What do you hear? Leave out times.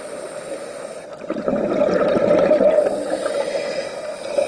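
Scuba diver breathing through a regulator underwater.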